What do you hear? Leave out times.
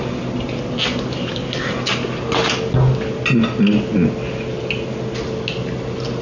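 Forks clinking and scraping against plates of pasta and salad, irregular sharp taps scattered through the meal.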